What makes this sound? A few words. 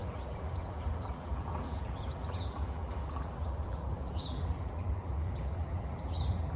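bird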